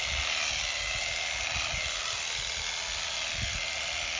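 Electric shearing clippers running steadily as they cut through an animal's fleece.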